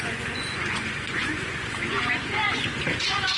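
Voices during a dog agility run: the handler calls out to the running dog, louder near the end, over an outdoor background of other people talking.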